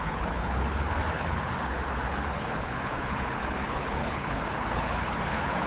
Lithuania, Kedainiai, traffic in the distance
just some traffic
18 November